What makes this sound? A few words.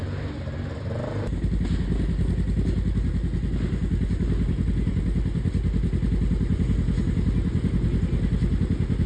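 vehicle engine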